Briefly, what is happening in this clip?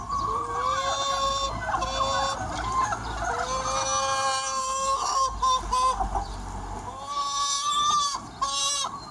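Chickens clucking and calling throughout, with a rooster crowing.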